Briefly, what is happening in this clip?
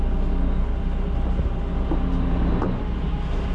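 A motor yacht's engines running steadily at low speed as it manoeuvres in close to the dock, heard as a loud, even low rumble.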